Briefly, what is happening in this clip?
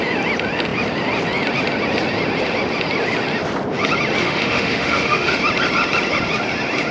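Fishing reel whining steadily as its handle is cranked to retrieve a lure.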